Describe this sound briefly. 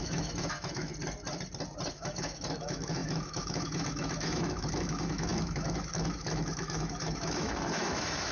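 Custom chopper's V-twin engine running steadily through short upswept twin exhaust pipes.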